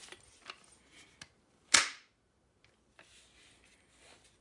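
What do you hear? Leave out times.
Black plastic fixing clamp of a Buggy Board Maxi saddle being handled and snapped back into position on its aluminium stem.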